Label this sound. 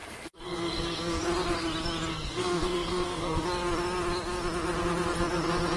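bee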